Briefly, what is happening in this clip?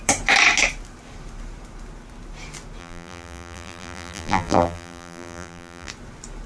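Kitchen utensils and containers being handled beside a tawa.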